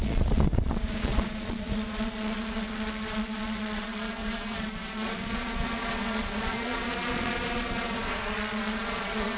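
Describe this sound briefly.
Hexacopter drone's electric motors and propellers humming steadily, heard from the camera on board, with the pitch wavering as the motor speeds shift.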